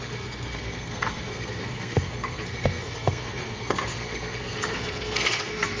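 Coinstar coin-counting kiosk running with a steady low mechanical hum, and a few short light knocks about two to three and a half seconds in.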